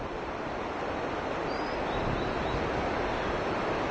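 A fast mountain river rushing over a rocky bed, a steady wash of water noise that swells slightly. A few faint, high bird chirps come about two seconds in.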